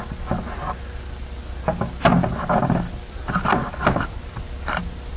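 Scattered knocks, taps and rustles of things being handled and set down on a worktable, the loudest about two and a half seconds in, over a low steady hum.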